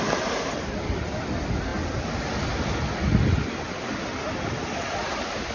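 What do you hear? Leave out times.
Ocean surf breaking and washing on a beach, with wind rumbling on the microphone.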